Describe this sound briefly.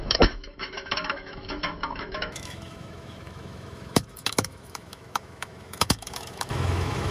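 Car tyre rolling over plastic bottles filled with small beads: the plastic cracks in a series of sharp snaps, and the beads scatter and click across the asphalt. A low car rumble sits under several of the crushes.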